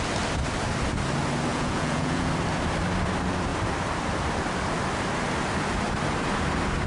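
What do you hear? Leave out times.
Steady rushing wind noise outdoors.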